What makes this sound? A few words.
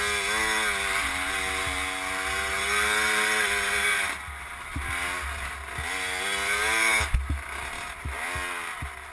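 dirt bike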